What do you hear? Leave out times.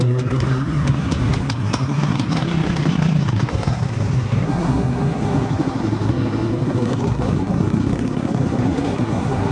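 A long stream of motorcycles riding past one after another, their engines running continuously.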